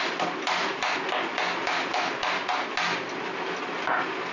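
Chef's knife chopping avocado and banana on a plastic cutting board: a quick run of about a dozen sharp knocks, roughly three a second, stopping about three seconds in, followed by one softer, duller knock.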